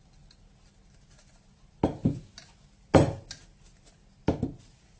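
Earthenware güveç pot being rocked by hand on a plastic cutting board, knocking and bumping against it in three short clusters of knocks.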